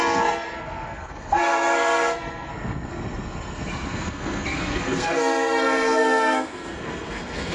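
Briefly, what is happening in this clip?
Canadian National diesel locomotive No. 5743 passing close by with a freight train.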